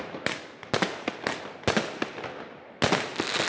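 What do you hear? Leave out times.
80-shot firework cake firing in quick succession.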